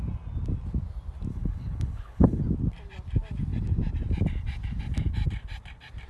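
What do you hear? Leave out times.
A pug panting hard, breath after breath in uneven bursts, over a steady low rumble.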